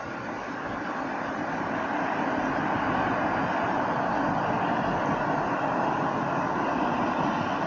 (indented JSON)
{
  "title": "Via Fontesecco, LAquila AQ, Italia - a little walk during 2020 lockdown-04-01-2020",
  "date": "2020-04-01 19:20:00",
  "description": "The bridge where i made this recording is still closed after the earthquake of 2009 in L'Aquila. Many people where doing little walks around there during the lockdown, but that day i was totally alone, so baiscally what you hear are my footsteps, some wind and a couple of cars moving in the streets under the bridge",
  "latitude": "42.35",
  "longitude": "13.39",
  "altitude": "695",
  "timezone": "Europe/Rome"
}